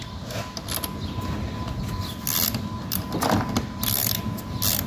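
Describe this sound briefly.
Ratchet wrench clicking in short back-and-forth strokes as the battery terminal clamp is tightened back onto its post, with uneven metallic clicks and taps.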